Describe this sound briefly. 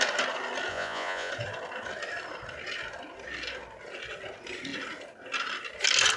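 Marbles rolling and spinning around the plastic funnels of a toy marble run, a steady whirring rumble broken several times by bursts of sharp clicks and clatters as they drop through the funnel holes and strike the track pieces.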